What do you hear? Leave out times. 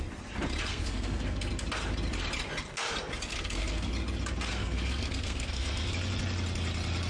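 Large truck's engine running under load as it pulls a stuck car by a tow strap.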